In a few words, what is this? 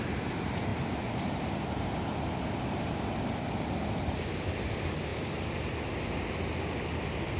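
stream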